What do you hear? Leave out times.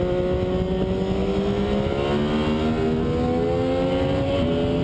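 2009 Yamaha R1's crossplane inline-four engine running at track speed, heard from a camera on the bike with constant wind rush.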